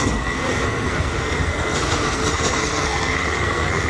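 Ride train rolling along its track, with a steady high-pitched wheel squeal over a low rumble.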